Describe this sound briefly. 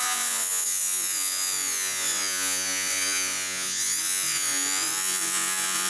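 Rotary multi-tool with a small cut-off disc cutting into the plastic housing of a car windscreen washer pump.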